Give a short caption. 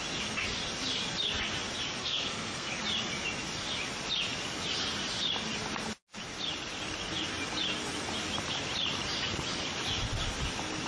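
Small birds chirping over and over in short notes against a steady hiss of outdoor background noise.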